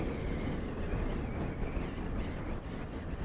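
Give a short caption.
A road vehicle driving along.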